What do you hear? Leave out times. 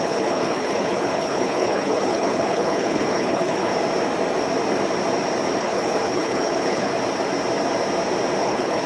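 Film projector running: a steady, even whir with a thin high whine.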